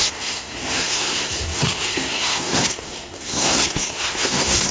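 Hands scraping and scooping snow and flinging it aside, with the rustle of a nylon down jacket. A few sharper scrapes come toward the end.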